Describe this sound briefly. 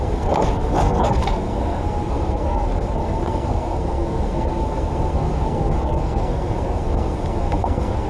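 A caught channel catfish thrashing and being handled in a plastic kayak.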